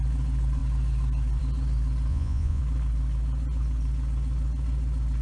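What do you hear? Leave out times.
Small-block Chevy 350 V8 in a hot rod running at idle through short open exhaust pipes, a steady low note.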